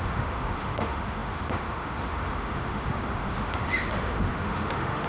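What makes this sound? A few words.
basketball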